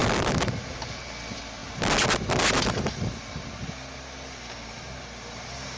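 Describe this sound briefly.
Case 590 Super M backhoe loader's diesel engine running steadily.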